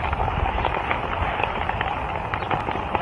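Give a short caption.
Steady rain falling with a dense patter of drops, mixed with footsteps of someone walking through the garden mulch.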